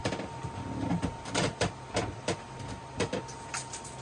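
Knocks and clatters of a settee storage locker's hatch lid being lifted off and of stored items being handled inside the locker, about half a dozen separate knocks.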